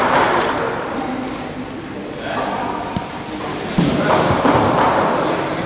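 Indistinct voices and general noise in a large hall, with a sudden thump about three and a half seconds in.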